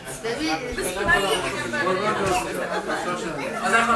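Speech only: several people talking over one another in a room.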